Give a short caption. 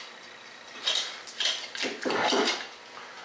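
Short rustling, scraping strokes of fiberglass cloth being handled and worked over a mold, about seven in quick succession.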